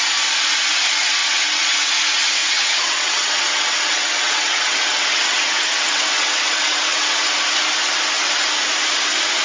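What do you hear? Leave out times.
Large band saw cutting lengthwise through a big log: a steady hiss with a constant hum underneath.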